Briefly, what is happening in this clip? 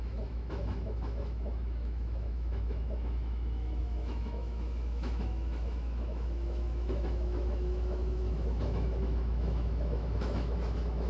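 Cabin noise of a Hankyu 9000-series electric train running.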